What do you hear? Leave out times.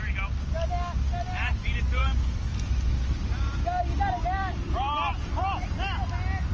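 Wind buffeting the microphone as a steady low rumble, with distant voices calling out now and then.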